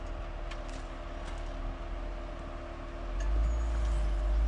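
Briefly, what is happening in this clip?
Four-wheel drive's engine running at low revs as it crawls over rocks.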